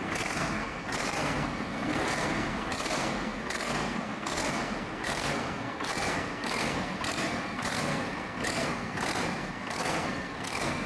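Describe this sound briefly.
Freshly rebuilt Cummins 6BT 5.9-litre inline-six diesel running after its startup.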